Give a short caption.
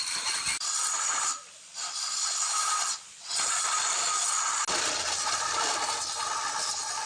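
Power woodworking tools cutting wood.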